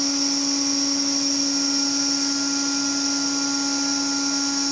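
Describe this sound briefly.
ZE-150-LT organic Rankine cycle power module running: a steady machine hum and high whine made of several fixed tones, the strongest a low hum.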